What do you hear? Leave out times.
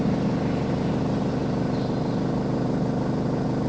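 An engine running steadily at a constant pitch, a low hum with no change in speed, heard from inside a vehicle.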